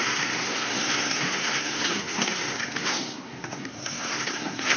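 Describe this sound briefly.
Plastic bags and packets rustling and crinkling as they are handled, with scattered sharp clicks and knocks.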